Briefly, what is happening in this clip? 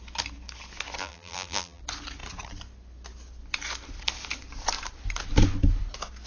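Clear plastic business-card sleeves in a binder crinkling and rustling as cards are slid into their pockets, with many short clicks and taps throughout.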